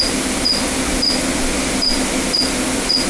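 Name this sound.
cricket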